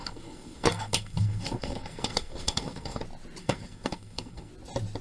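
Irregular small clicks and taps of fingers working the fittings on the top of a Zero Image 6x9 wooden pinhole camera.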